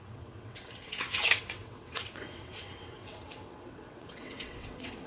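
Packaging of a small eyeliner being handled and opened by hand: a burst of crackling rustle about a second in, then scattered small clicks and rustles.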